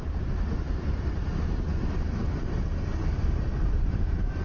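Kawasaki Versys 1000 motorcycle on the move, heard from the rider's helmet microphone: a steady rush of wind and road noise with the bike's drone underneath.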